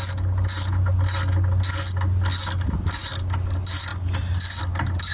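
Socket ratchet clicking in about ten even strokes, roughly two a second, as it backs out a 10 mm bolt, over a steady low hum.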